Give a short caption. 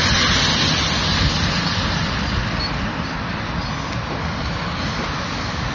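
Road traffic on a rain-wet street.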